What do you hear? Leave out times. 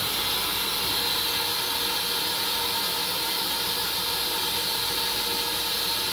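A Metro-North M7 railcar toilet running its flush cycle.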